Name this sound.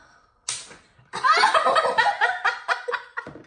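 laughter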